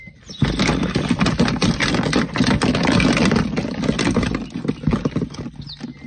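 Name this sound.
lizard claws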